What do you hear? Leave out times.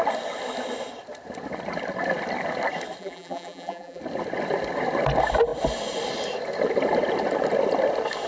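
Scuba diver breathing underwater through a regulator.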